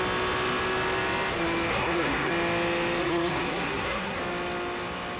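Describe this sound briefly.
Revolution A-1 500SC prototype race car's engine pulling hard at full throttle, heard from the cockpit.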